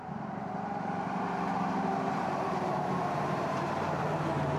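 Tractor-trailer pulling a flatbed trailer drives past on a highway with a pickup truck, noisy: its diesel engine and tyre noise swell over the first second or so and then hold loud and steady.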